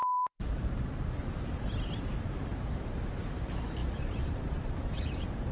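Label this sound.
wind noise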